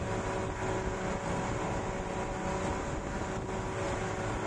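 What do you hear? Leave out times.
Boat engine running steadily under way, over the rush of water and wind past the moving boat.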